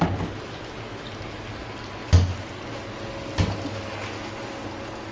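Wooden spatula stirring wet, saucy vegetables and chicken in a granite-coated non-stick wok, knocking against the pan three times, the loudest about a third of the way in, over a steady low hiss.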